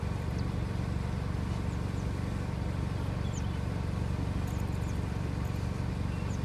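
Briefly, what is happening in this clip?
Steady low background rumble, with short high bird chirps and a few quick trills scattered through.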